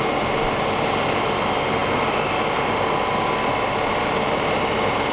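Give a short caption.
Bicycle hydraulic disc brake dragging on its rotor spun by a large lathe at about 500 rpm: a steady, loud hissing scrape of pads on the spinning disc over the lathe's running, wearing the pads down.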